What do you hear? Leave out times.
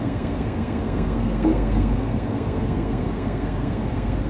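Fried chicken being pulled apart by hand and eaten, a few short crackles and clicks over a steady background hum.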